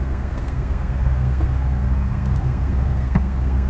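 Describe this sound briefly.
Steady low background hum and hiss of the recording room, with a few faint clicks of a computer mouse.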